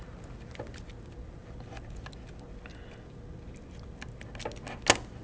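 Small metal screws and nuts clicking faintly as they are picked up and fitted to a clear plastic bed plate, with one sharp click near the end.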